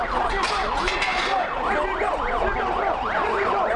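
Several sirens sounding together, each sweeping rapidly up and down in a yelp about three times a second, overlapping one another over a low rumble of street noise.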